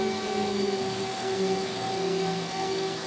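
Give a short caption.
CNC router spindle running with a steady whine over a rushing air hiss.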